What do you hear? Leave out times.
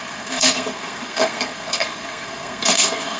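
Paintbrushes being handled, their handles clicking and knocking lightly on hard surfaces: about half a dozen separate taps.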